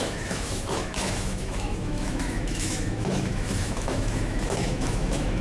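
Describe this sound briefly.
Packing tape on a cardboard shipping box being slit open with a hand-held cutter: irregular sharp snaps and scrapes of the blade through tape and cardboard, a few louder cracks among them.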